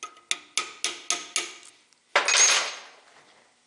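Hammer tapping on a torch-cut bearing race on a Koenders windmill compressor's steel shaft to drive the bearing off: six quick ringing taps, about four a second. About two seconds in comes a single louder metal clatter.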